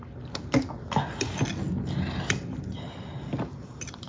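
A metal fork scraping and clicking against a ceramic dinner plate as food is scooped up, with several sharp, separate clicks spread through.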